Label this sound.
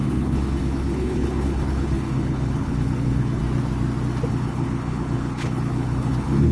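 car engine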